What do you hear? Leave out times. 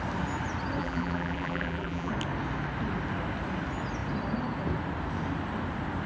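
Steady road-traffic rumble from cars idling and moving nearby, with a few faint high chirps.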